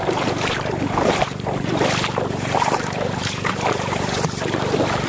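Feet splashing through ankle-deep seawater in a string of wet steps, over wind noise on the microphone and a steady low hum.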